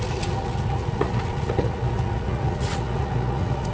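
Vegetables going into a pot of boiling chicken curry: a few brief rustles and knocks over a steady low hum with several faint tones.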